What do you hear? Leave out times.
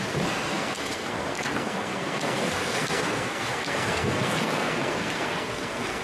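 Gulf surf washing onto the beach in a steady wash, with some wind on the microphone.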